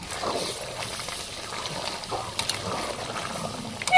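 A metal spatula stirring a thick, wet curry in a steel kadai, with a few light clicks of metal on the pot. Near the end a woman bursts out laughing, the loudest sound.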